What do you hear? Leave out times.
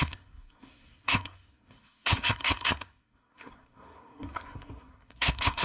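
Airsoft rifle firing loudly.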